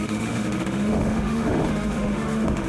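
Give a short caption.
Lancia Stratos HF's Ferrari Dino 2.4-litre V6 idling, heard close to its twin tailpipes.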